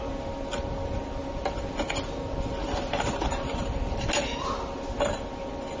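Light clinks and knocks of a freshly welded steel rod piece being lifted, turned and set back down on a metal base, with a sharp clank about four seconds in. A faint steady hum runs underneath.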